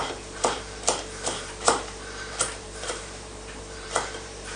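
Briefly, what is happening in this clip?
Kitchen knife chopping garlic on a wooden cutting board.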